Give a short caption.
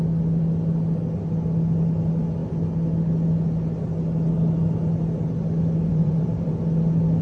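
Steady drone of a Piper Cheyenne's twin turboprop engines and propellers heard inside the cabin during the climb after takeoff: a loud, even hum with one strong low steady tone that does not change.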